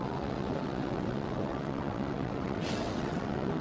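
Steady rumble of city road traffic passing, with a short hiss about three seconds in.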